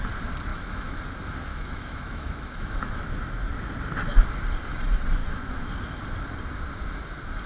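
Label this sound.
wind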